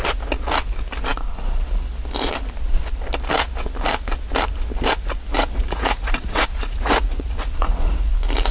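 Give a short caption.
Close-up chewing of raw shredded cabbage salad.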